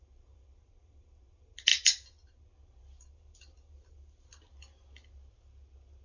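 Training clicker pressed and released about one and a half seconds in, a sharp double click that marks the cat's high five, followed by a few faint ticks and taps.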